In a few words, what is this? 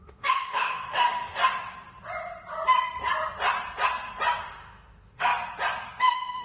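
dog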